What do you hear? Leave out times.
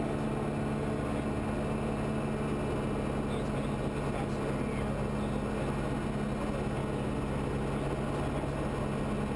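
Diamond DA40CS's four-cylinder Lycoming engine and constant-speed propeller running in flight, heard inside the cockpit as a steady drone.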